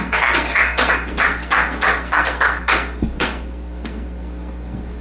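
Small audience clapping: distinct claps at about three or four a second that die away about three seconds in. A low steady hum is left under the quiet room.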